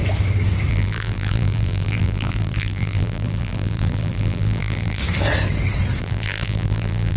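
Insect chorus of crickets chirring steadily, with a high trill that pulses about five times a second over a low steady hum, and a few brief faint noises in the second half.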